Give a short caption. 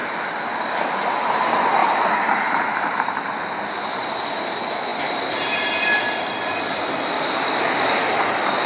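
A tram or light rail train running on its rails, with steady track noise and a high whine throughout.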